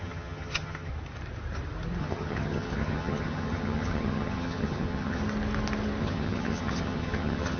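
Bison hooves clicking now and then on the asphalt as the herd walks past, over a low rumble. About one and a half seconds in, a steady mechanical hum starts and holds, louder than the hoof clicks.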